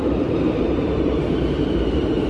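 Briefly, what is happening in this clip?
Madrid Metro trains: one pulls out with its electric traction-motor whine climbing in pitch as it speeds up, over a steady rumble of wheels on rail.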